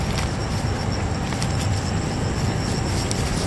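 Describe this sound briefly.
Evening insect chorus over flooded rice paddies: a steady high-pitched trilling. A few faint clicks are scattered through it.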